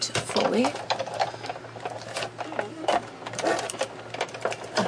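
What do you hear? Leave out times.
A manual die-cutting machine in use. Metal cutting plates and a die click and knock as they are handled and fed in. There are stretches of rolling mechanical noise as the crank is turned and the plates pass through the rollers.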